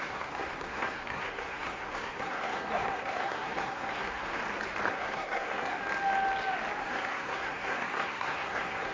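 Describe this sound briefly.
Audience applauding steadily.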